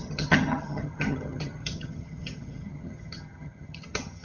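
Close-up eating sounds: two people chewing and smacking their mouths on steamed fish, with scattered short sharp clicks of chopsticks and fingers working the food.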